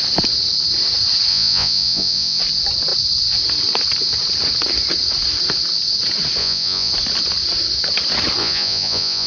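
A steady, high-pitched chorus of forest insects, with footsteps and scattered snaps and rustles of people brushing through dense undergrowth.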